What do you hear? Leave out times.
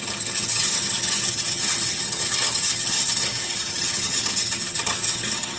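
Arc welding a bead onto a worn mild-steel forging die to build up the worn spots.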